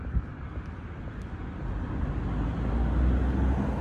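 Street traffic noise, with a passing car's rumble swelling to its loudest about three seconds in.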